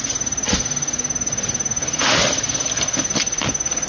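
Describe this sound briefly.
An insect's steady high trill, breaking off briefly a few times, under scattered rustling, snapping and knocking from someone moving and working among plants.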